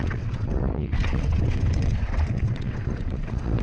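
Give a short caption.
Downhill mountain bike descending a rocky dirt trail: wind buffets the helmet-camera microphone while the tyres roll over loose gravel and the bike rattles with many sharp clicks.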